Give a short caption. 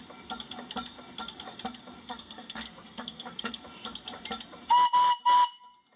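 Miniature traction engine running on compressed air, its exhaust beating in a quick, steady rhythm.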